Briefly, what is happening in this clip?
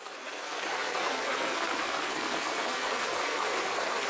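Small rocky creek running and splashing over stones.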